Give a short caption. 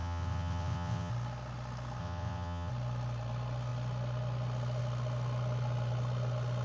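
JCB 3DX Eco backhoe loader's four-cylinder diesel engine running under load as the machine pushes brush with its front bucket, a steady low drone.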